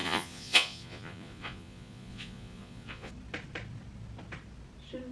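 Scattered light clicks and knocks of hands handling things on a wooden cabinet, with one sharper click about half a second in.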